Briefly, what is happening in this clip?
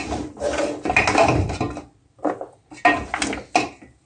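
Irregular clicks, knocks and scrapes of plastic food-storage tubs and lids being handled on a worktop, with a metal ladle scooping cooked meat from a steel pot.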